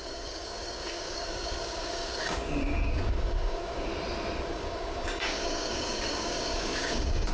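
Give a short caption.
Benchtop iWeld jewelry laser welder firing single pulses at white gold prongs.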